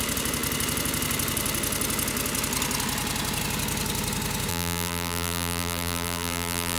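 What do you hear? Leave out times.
1937 Harley-Davidson Knucklehead's 61-cubic-inch V-twin running on its first start after a frame-up restoration, idling steadily.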